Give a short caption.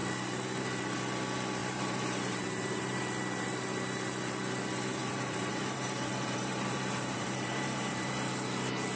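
Mahindra Arjun 555 Power Plus tractor's diesel engine running steadily under load, pulling an 11-tine cultivator with both lift levers fully down, in first gear high range.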